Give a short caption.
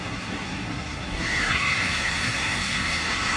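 Overhead travelling crane running with a heavy steel cone on its hook.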